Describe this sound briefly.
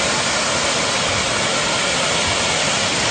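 Steady rushing roar of the Kravica waterfalls.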